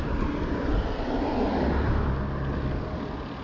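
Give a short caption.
Wind buffeting the microphone of a chest-mounted camera while riding a BMX bike.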